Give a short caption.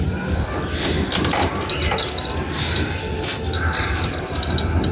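Light, scattered metallic clicks and clinks of engine parts and tools being handled by hand on a Modenas Ace 115 motorcycle engine.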